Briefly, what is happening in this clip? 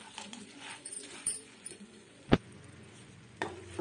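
Rice being stirred and scraped with a black spatula in a non-stick pan, frying in oil with a light sizzle.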